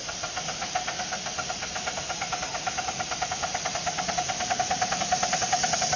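Miniature live-steam locomotive chuffing in a rapid, even beat as it works toward the camera hauling riders, with a steady hiss of steam. The chuffs start about half a second in and grow louder as it comes closer.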